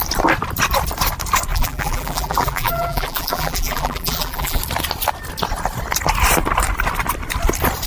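Close-miked mukbang eating sounds: chewing and lip smacking as a man eats a curried chicken drumstick and handfuls of fried rice. It comes as an uneven run of sharp mouth clicks and smacks, several a second.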